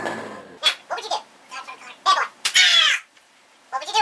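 People laughing in short high-pitched bursts, with a longer falling squeal about three seconds in.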